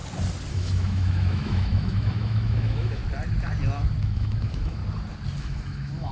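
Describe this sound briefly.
Outdoor ambience in two parts.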